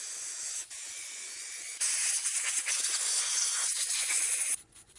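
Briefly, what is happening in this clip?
Compressed air from a blow gun hissing as it blows out the passages of a Yamaha FZR600's inline-four carburetor bank after cleaning.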